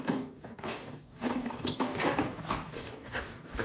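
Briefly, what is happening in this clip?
Cardboard box being handled and a frying pan slid out of it.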